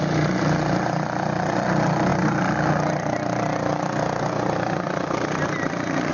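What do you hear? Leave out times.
Engines of several racing lawn tractors running together as the pack laps the track, a steady drone.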